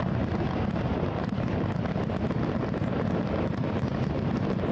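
Fireworks in a dense barrage: many shells bursting so close together that they merge into a continuous low rumble, with crackling throughout.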